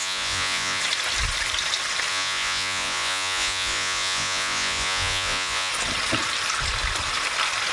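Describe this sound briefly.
Pork-loin rolls with bell pepper sizzling in hot oil and butter in a frying pan as they are laid in. The sizzle is a steady hiss, with a soft low thump now and then.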